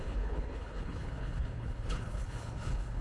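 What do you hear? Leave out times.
Elevator doors sliding and the elevator's steady low hum.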